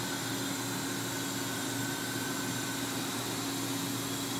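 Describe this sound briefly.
LK Machinery TC-1200 vertical CNC drill-tap center running its program: a steady mechanical whine over a strong, even hum, with faint high tones that slowly rise and fall as the spindle and axes work.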